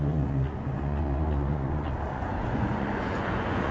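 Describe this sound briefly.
Street traffic heard while riding an e-bike, with a steady rush of wind and road noise.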